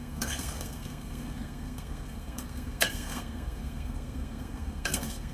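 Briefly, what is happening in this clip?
Metal spatula stirring fish curry in an aluminium kadai, scraping and knocking against the pan in about six sharp strokes.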